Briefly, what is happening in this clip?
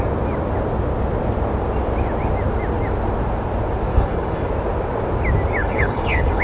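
American goldfinch singing.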